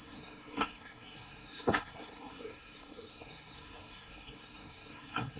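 A cricket chirping on and on, a high trill broken into runs of about half a second with short gaps. Three faint knocks come through it, the sharpest about one and a half seconds in.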